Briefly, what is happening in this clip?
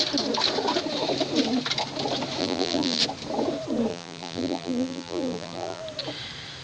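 Domestic pigeons cooing.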